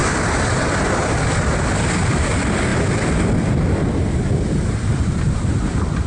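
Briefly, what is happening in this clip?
Wind buffeting the microphone over the rush of waves, on the deck of a sailing yacht under way in a rough sea.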